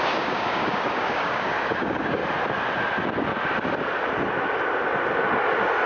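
Wide-body jet airliner engines running close by: a steady, loud rush of noise with a faint high whine that slowly drops in pitch.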